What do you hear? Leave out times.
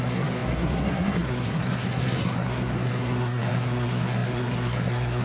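Frick circular sawmill running: the power unit's engine drones steadily while the big circular blade cuts through a red oak log.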